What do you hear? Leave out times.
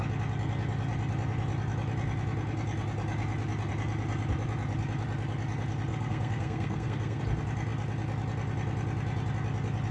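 An engine running steadily at idle, an even low hum that does not change, with a faint click or two.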